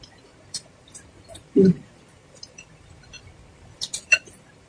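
Close-miked eating sounds: soft chewing and mouth clicks, a short low murmur about two seconds in, then a few sharp clicks near the end as a spoon is dipped into a glass bowl of soup.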